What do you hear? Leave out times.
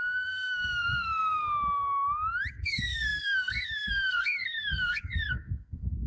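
A man whistling through his cupped hand in imitation of a VIP convoy vehicle's siren.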